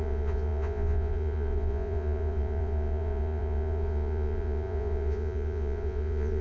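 Liebherr 311 wheeled excavator's engine and hydraulics running steadily under load as the boom lifts and swings a full bucket, heard from inside the cab: a constant whine over a low drone.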